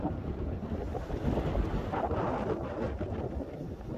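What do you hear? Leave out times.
Loud, rough wind buffeting the microphone over surf breaking on a rocky shore, the noise swelling with the gusts and the breaking waves.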